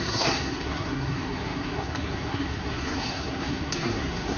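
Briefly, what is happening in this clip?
Long metal spatula stirring and scraping thick spinach paste in a metal kadai over a steady low rumble.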